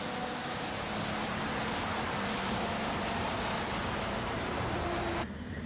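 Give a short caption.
Fire truck passing close by: loud, steady engine and road noise.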